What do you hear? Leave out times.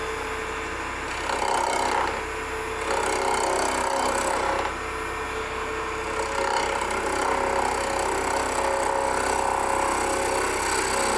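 A turning tool cutting a spinning green-wood limb on a wood lathe, over the lathe's steady running hum: several short hissing cuts.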